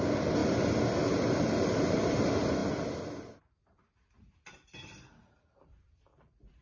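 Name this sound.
noise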